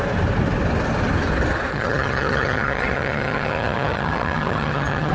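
Steady, even machinery hum and noise of a factory hall, with no distinct knocks or changes.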